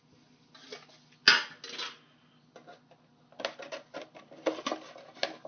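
Metal trading-card tin being opened and handled: a few separate metallic clicks and clanks, then a denser run of clatter and handling noise from a little past halfway.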